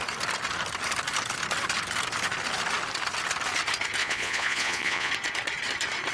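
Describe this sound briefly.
Film projector running: a steady, fast mechanical clatter.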